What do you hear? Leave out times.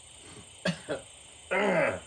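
A man coughing.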